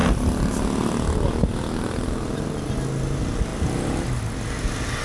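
Motorcycle engine running close by in street traffic, its pitch stepping up and down as it moves past.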